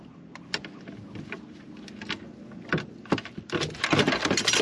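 A freshly landed halibut flopping in the boat: scattered knocks and slaps that build to a rapid flurry of thrashing near the end. A boat engine hums steadily underneath.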